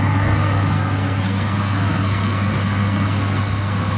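Steady low electrical hum from a glass-top electric stovetop that is switched on, with no marked changes.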